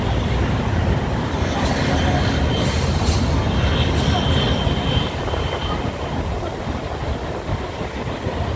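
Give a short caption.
Street traffic heard from above, dominated by the steady low rumble of truck engines running.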